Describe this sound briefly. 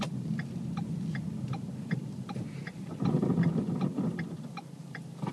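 Inside the cabin of a 2012 Ford Fusion Sport, its 3.5-litre V6 and tyres hum steadily as the car drives slowly over snow, while the turn signal ticks.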